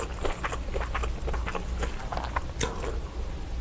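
Soft, irregular clicks and small handling noises of chopsticks picking up meat from a plate and laying it on a sheet of banh hoi rice vermicelli, over a faint steady low hum.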